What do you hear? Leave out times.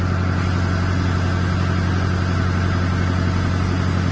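Ship's engine-room machinery running.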